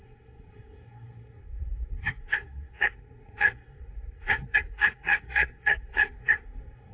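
Turkey yelping: four spaced yelps, then a quicker string of about eight, each a short sharp note.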